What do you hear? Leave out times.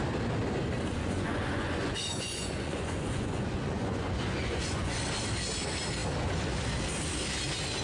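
Double-stack container well cars of a Norfolk Southern intermodal freight train rolling past at close range: a steady loud rumble of steel wheels on rail, with high-pitched wheel squeals coming and going several times.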